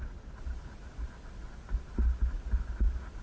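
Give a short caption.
Irregular low thumps and rumble from a handheld camera's microphone being jostled as it moves, with a faint steady hum behind.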